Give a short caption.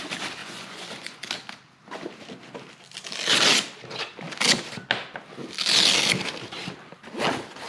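Rustling and crinkling of a fabric storage bag and its contents being handled and opened.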